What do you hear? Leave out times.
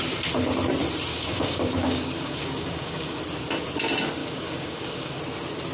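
Vegetables sizzling as they stir-fry in hot oil in an iron kadhai, with a spatula stirring and scraping in the pan and knocking against it several times.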